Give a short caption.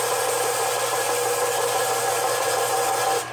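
Bench belt sander grinding a lip off an aluminium VW intake manifold: a steady abrasive rasp over the motor's hum.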